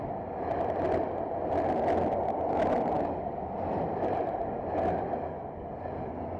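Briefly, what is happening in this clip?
Tank wagons of a freight train rolling right over the microphone between the rails: a loud, steady rolling rumble of steel wheels on rail.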